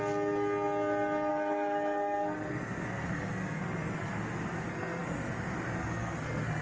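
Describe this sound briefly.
Steady running noise of diesel-engined passenger trains standing at the platform.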